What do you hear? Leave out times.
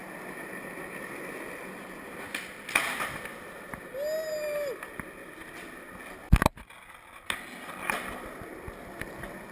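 Skateboard wheels rolling on smooth concrete in a parking garage, broken by a string of sharp wooden clacks as the board's tail is popped and the board lands during flatground tricks.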